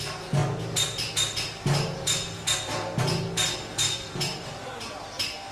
Soundscapes > Urban
Blacksmith Hammers Copper in Fes, Morocco